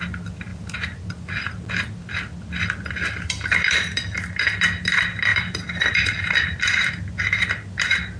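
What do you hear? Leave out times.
Small metal handle parts clinking, ticking and scraping against a tempered glass pot lid as they are fitted by hand.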